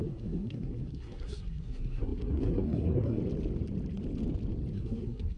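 Wind buffeting the camera microphone: a loud, steady low rumble, with a few faint clicks over it.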